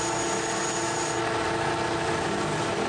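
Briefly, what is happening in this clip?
Lathe running steadily: a constant machine drone made of several steady tones.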